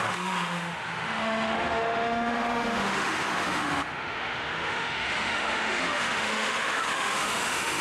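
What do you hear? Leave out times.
Cars cornering hard on a race circuit, heard from trackside: engines revving up and falling away through gear changes, with tyres squealing.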